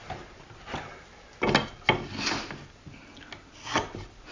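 A 2x4 being shifted on a plywood work table and a speed square set against it while a pencil marks a cut line: a few short wooden knocks and scrapes.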